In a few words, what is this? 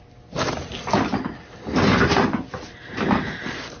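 turntable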